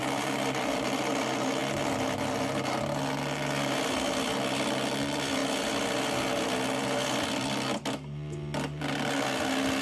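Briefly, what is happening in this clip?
Small electric motor of a hobby jeweler's lathe running steadily, with a hand-held turning tool scraping and cutting a spinning poplar dowel.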